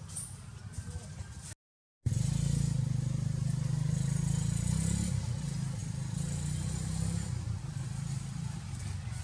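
Low, steady rumble of a motor vehicle engine running nearby. It starts after the sound cuts out completely for half a second about one and a half seconds in, and eases off a little near the end. Before the cut-out there are only faint ticks and rustles.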